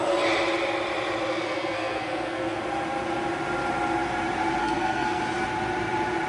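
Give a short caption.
A dark ambient drone.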